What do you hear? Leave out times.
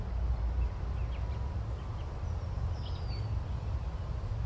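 Outdoor forest ambience: a steady low rumble, like wind on the microphone, with faint scattered bird chirps.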